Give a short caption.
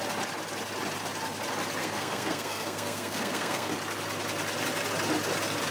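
Massey Ferguson tractor pulling a Hesston 4755 large square baler while baling hay: a steady mechanical clatter over engine noise.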